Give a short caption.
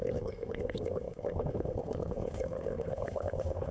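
A person's mouth-made motorcycle engine noise, a buzzing lip-trill 'brrr', held at a steady pitch.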